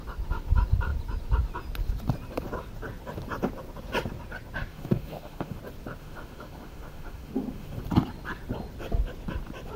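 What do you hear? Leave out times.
A mixed-breed dog panting hard in quick, even runs of breaths, over a low rumble.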